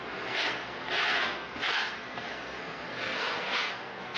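Paintbrush scrubbing liquid waterproofing membrane onto the wall board around a shower niche: about six short, scratchy, irregular strokes.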